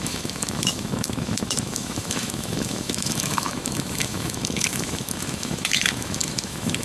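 Eggshell cracked against a knife blade: two sharp clicks a little over half a second in, then the egg runs out into an enamel plate. Another sharp click comes near the end, over a low steady rumble in the background.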